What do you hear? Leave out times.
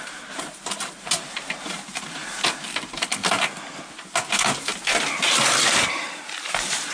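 Clicks, knocks and rustling from hands working a portable propane heater's hose and fittings.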